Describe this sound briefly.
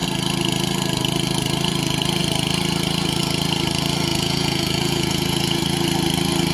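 Small walk-behind power tiller (power weeder) engine running steadily under load while tilling a flooded paddy field.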